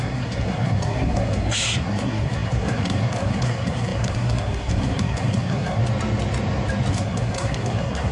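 A plastic sauce sachet is torn open and squeezed over a bowl of bean sprouts, giving a short sharp rustle about one and a half seconds in and a few faint crinkles. A steady low hum runs underneath throughout.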